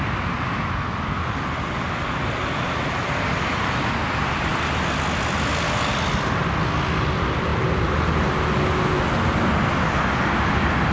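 Scania V8 diesel truck engine running steadily on the move, with an even rush of road and wind noise.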